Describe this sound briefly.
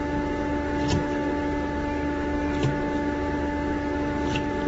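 LG WD-14370FD front-loading washing machine tumbling a wet wash load.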